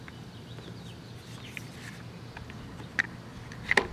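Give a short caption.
One-handed bar clamps ratcheted tight on a plywood caul over reglued veneer.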